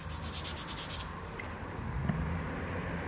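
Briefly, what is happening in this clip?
Aerosol can spraying onto a rusty steel sword blade.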